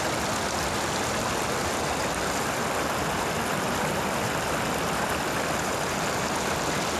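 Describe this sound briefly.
River water rushing steadily over a shallow, stony bed, an even unbroken sound.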